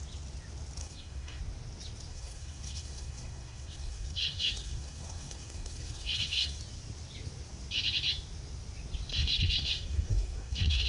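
A bird calling: five short, rasping calls about every second and a half, starting about four and a half seconds in, over a low rumble.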